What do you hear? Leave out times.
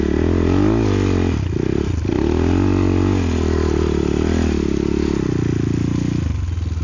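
Enduro dirt bike engines running.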